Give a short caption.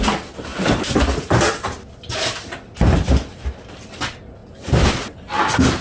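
Empty cardboard boxes being handled and gathered up: irregular rustling scrapes of cardboard with several sharp thumps.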